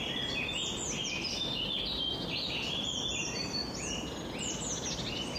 Recorded during the flypath closure week due to the ash cloud
Recorder: Edirol R4 Pro
Microphones: Oktava MK-012 in Bluround® setup
Greater London, UK